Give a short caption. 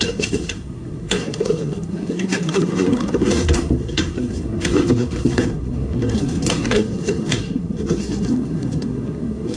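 Thin nichrome wire being threaded and tied onto an icemaker's metal ice-cutter grid: continuous rubbing and scraping with many small metallic clicks and rattles.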